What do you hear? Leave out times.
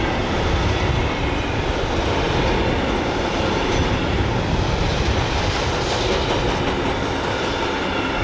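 An electric train passing close by, its wheels running and clattering on the rails in a continuous loud rush, with faint high wheel squeal now and then.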